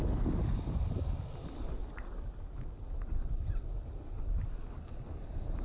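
Wind buffeting the microphone: a loud, gusting low rumble that rises and falls throughout, with a few faint clicks.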